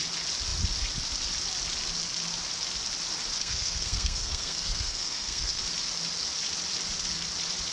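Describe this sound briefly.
Heavy rain falling steadily on roofs and paving, an even hiss, with a few brief low bumps.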